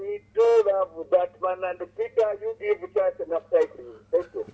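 Speech only: a caller's voice coming in over a telephone line, with a steady low hum on the line that stops shortly before the end.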